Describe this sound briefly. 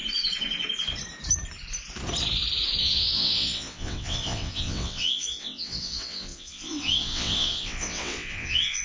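Several caged finches singing together: a near-continuous stream of high twittering, sliding whistles and fast rattling trills, with low handling bumps underneath.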